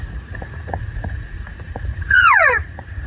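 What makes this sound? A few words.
elk call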